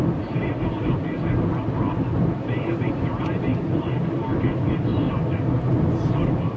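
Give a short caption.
Steady road and engine rumble inside a moving car's cabin.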